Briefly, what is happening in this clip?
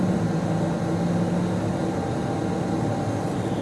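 Boeing 777-200LR's GE90 turbofan engines and the airflow over the airframe during the climb after takeoff, heard inside the cabin as a steady drone.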